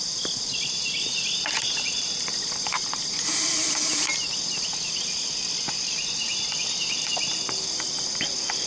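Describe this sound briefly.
Chorus of insects chirping: a steady high trill with rapid pulsed chirping under it, and a few sharp clicks scattered through.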